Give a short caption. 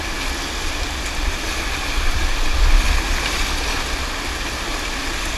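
Whitewater river rushing steadily.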